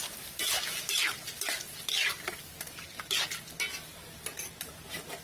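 A metal ladle stirs and scrapes through a sizzling stir-fry in a pan, about two strokes a second over a steady frying hiss. It cuts off suddenly near the end.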